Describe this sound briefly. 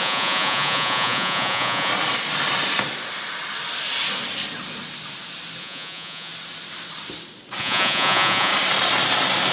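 CNC plasma torch cutting steel plate: the plasma arc's loud, steady hiss.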